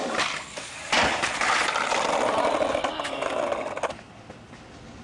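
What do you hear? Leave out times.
Skateboard wheels rolling over pavement, close to the microphone.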